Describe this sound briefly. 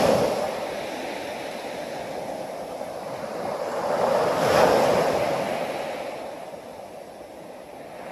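Small ocean waves breaking and washing up a sandy beach.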